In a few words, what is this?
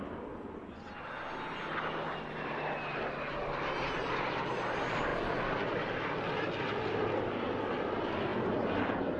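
jet aircraft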